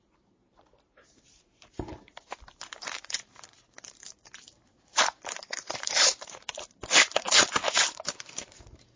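Foil wrapper of a 2017-18 Panini Contenders basketball card pack being torn open and crinkled by hand. It starts about two seconds in as a scatter of small crackles, and the tearing and crinkling gets loudest in the second half.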